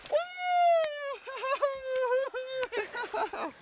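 A man's long, high-pitched whoop of triumph that slides slightly down in pitch, followed by a run of shorter yelps and a few sharp knocks.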